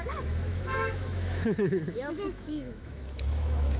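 A vehicle horn toots briefly about a second in, over a steady low rumble of street traffic.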